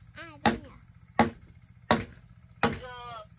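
Steady chopping: six sharp blows at an even pace, about one every three-quarters of a second, with a short voice heard between them.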